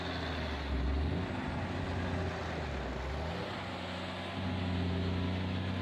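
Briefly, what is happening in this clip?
John Deere 6170M tractor's six-cylinder diesel engine running under load as it pulls a loaded scraper.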